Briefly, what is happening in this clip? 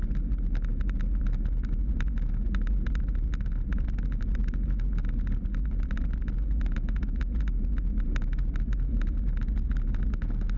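Steady wind buffeting on a bicycle-mounted camera's microphone, mixed with tyre rumble from riding on asphalt.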